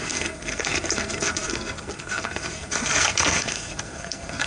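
Plastic blister packaging of a fidget spinner crinkling and clicking faintly as it is pried open, with a louder rustle about three seconds in.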